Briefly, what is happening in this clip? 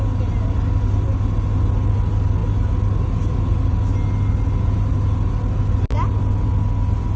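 A boat's engine runs with a steady low drone as it cruises, and indistinct voices talk in the background.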